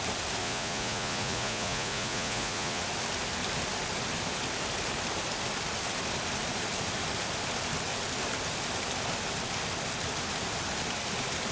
Lithuania, Utena, small waterfall at the swamp
the swamp is frozen, however this small waterfall is still alive